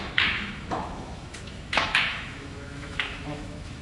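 Snooker cue and balls: a few sharp clicks and knocks of the cue tip on the cue ball and of ball contact, with a close pair about two seconds in.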